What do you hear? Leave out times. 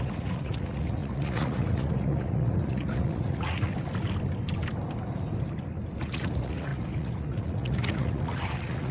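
Wind rumbling on the microphone over sea water sloshing against a small wooden outrigger boat's hull and bamboo float.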